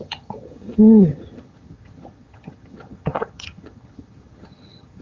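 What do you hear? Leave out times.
Close-miked chewing of soft cantaloupe melon: small wet clicks and smacks of the mouth.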